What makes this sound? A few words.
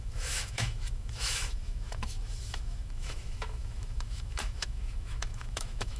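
laptop cover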